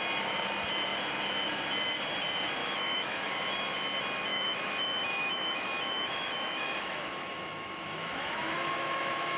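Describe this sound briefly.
Steady mechanical whirr of ramp equipment beside an MD-11 freighter.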